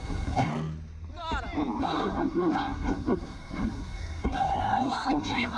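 A boat's motor running with a steady low hum, with people's voices over it and one long held call near the end.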